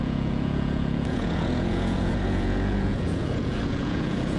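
Motorcycle engine running while riding, over a steady low rumble; the engine note holds steady, then shifts about a second in.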